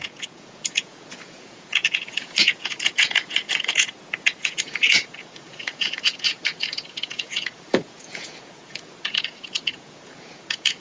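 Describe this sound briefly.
Irregular small clicks, ticks and short scrapes of a precision screwdriver turning screws in a Loona robot pet's plastic side panel, and of the plastic panel being pressed and worked loose.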